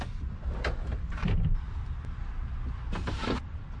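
Cut plywood boards being loaded into the back of a car: several knocks and thumps, the heaviest about one and a half seconds in, and a scraping rush about three seconds in as a board slides over the cargo floor, over a steady low rumble.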